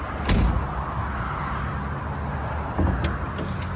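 A latch on a Mercedes-Benz W113 Pagoda clunking once, sharply, about half a second in, over a steady low rumble. A softer knock follows about three seconds in.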